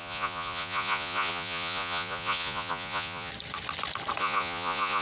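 Fingers teasing apart a tangled mass of fine citrus cutting roots and crumbling damp potting soil, giving an irregular crackling and rustling. The crackles get busier in the second half.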